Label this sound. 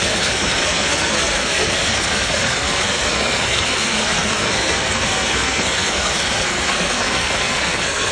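rushing noise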